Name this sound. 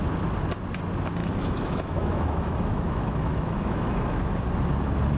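traffic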